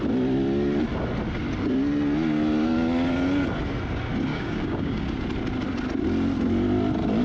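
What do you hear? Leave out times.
2018 Husqvarna TX300 two-stroke dirt bike engine with a Keihin carburettor, revving up and down over and over as it is ridden hard over a rocky trail.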